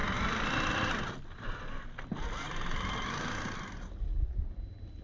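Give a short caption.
Gmade GS02F Buffalo RC crawler's electric motor and geared drivetrain running as it drives. It cuts out briefly a few times under stop-and-go throttle.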